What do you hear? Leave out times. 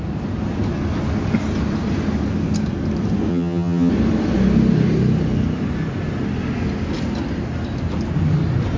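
Scattered metal clicks and clinks from a screw-type bushing press and wrench being worked on the lower suspension arm as the new bushing is pressed in, over a steady low rumble.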